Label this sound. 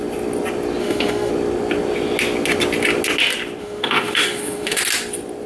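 pepper grinder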